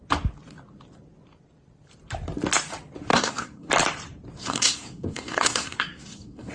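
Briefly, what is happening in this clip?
Slime being poked, pressed and stretched by hand, giving a run of sharp, sticky clicks and pops.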